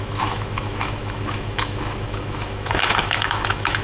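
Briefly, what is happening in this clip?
Close-up eating sounds: scattered crunchy bites and chewing of raw cucumber and food eaten by hand.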